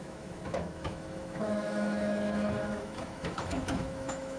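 Tsune TK5C-50GL CNC bar saw running its automatic cycle: a steady hum, a whirring drive for about a second and a half in the middle, and sharp mechanical clicks about a second in and again near the end.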